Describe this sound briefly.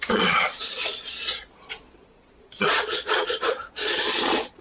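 Cup instant noodles slurped hard and fast in short, noisy pulls, again and again with brief pauses between, as in a speed-eating challenge.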